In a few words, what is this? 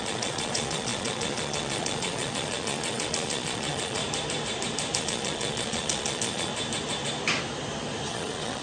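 laser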